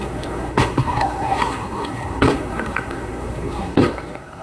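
Plastic water bottle thumping down on the floor: four sharp knocks roughly a second apart, with a lighter tap between the third and fourth.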